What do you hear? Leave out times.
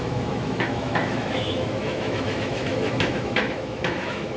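Long metal ladle knocking and scraping against the side of a large aluminium biryani pot as the steamed rice is turned.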